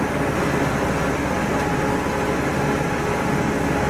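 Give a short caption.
City bus running, heard from inside: a steady engine and road noise.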